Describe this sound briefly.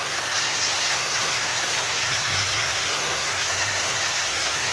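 Mountain stream rushing steadily over rocks.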